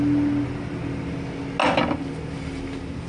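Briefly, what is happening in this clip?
A few sharp clicks and knocks, small hard taps.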